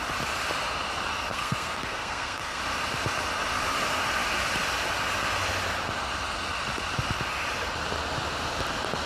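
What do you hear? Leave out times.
Steady hiss of rain and of traffic on a wet road, tyres running through surface water, with scattered light ticks of raindrops.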